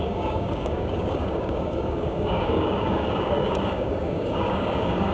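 Self-service automatic coffee machine running steadily as it dispenses milk foam into a cup. Its sound changes tone for about two seconds around the middle.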